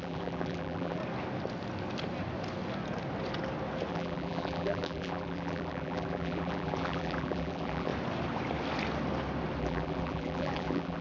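Steady wind on the microphone over open river water, with a low, even drone underneath and faint voices.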